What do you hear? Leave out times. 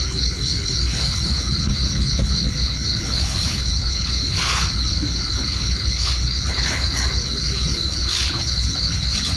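Crickets chirping in a steady, rapidly pulsing high trill, with a few scattered short clicks and taps.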